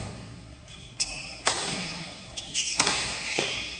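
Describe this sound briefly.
Badminton rally: several sharp hits of rackets on the shuttlecock, with players' footsteps on the wooden court, echoing in a large sports hall.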